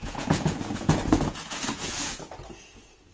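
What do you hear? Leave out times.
Cardboard box and polystyrene packing being handled and slid apart.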